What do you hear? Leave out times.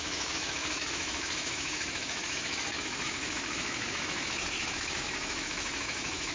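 Steady running of a motor, with the hiss of a compressed-air paint spray gun coming in short spells as paint is sprayed.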